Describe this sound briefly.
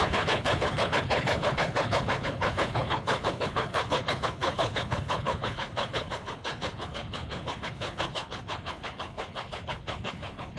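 JS-class 2-8-2 steam locomotive working hard up a steep grade with a heavy train of spoil wagons.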